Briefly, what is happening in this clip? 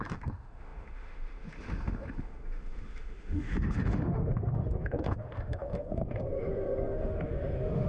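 Sea water sloshing and splashing at the surface beside a boat's stern, with muffled gurgling as the camera's microphone dips in and out of the water.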